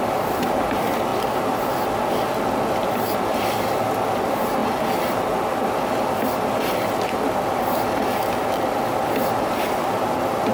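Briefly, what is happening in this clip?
Steady mechanical rumble and hiss with scattered faint clicks as a sewer inspection camera's push cable is fed down the line.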